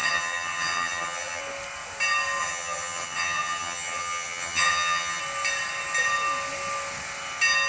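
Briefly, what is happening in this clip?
Steam locomotive bell on Sierra Railway No. 28 ringing repeatedly at an uneven swinging pace over a steady hiss of steam, as the engine moves slowly.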